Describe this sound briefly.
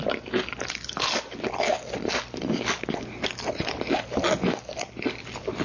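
Close-up mouth sounds of someone biting and chewing crispy fried food (chicken nuggets and Cajun fries), with dense, irregular crunches throughout.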